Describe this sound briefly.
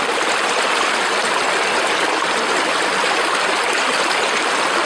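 Steady rush of running water with a light trickle, even and unbroken.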